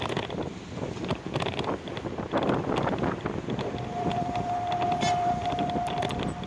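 Wind buffeting the microphone over street traffic noise during a bicycle ride through city streets. About three and a half seconds in, a single steady tone sounds for about three seconds.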